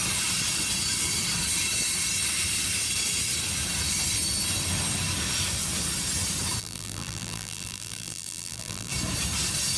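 Freight train cars, covered hoppers then tank cars, rolling past close by: a loud, steady rumble and hiss of steel wheels on the rails.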